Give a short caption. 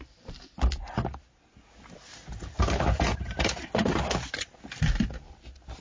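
Handling noise from a camera being moved about and set in place on a truck's dashboard.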